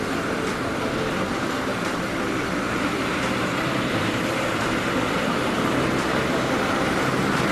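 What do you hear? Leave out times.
Airbus H225 Super Puma helicopter's rotor and turbines running in flight: a steady, dense rushing din with a low uneven throb, growing slowly louder.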